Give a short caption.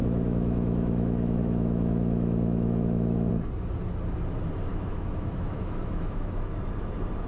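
Peterbilt semi truck's diesel engine running over steady road noise.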